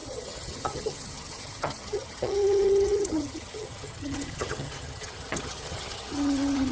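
Onions and a crumbly filling sizzling in a frying pan on a gas camping stove while a wooden spoon stirs them, with a few sharp taps of the spoon on the pan. Two short steady-pitched calls sound in the background, one about two and a half seconds in and one near the end.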